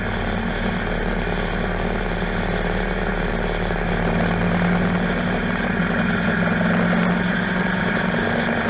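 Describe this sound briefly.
Motorcycle engine running steadily at road speed, heard from a camera mounted on the bike, with wind and road noise over it. The engine note shifts in pitch a couple of times.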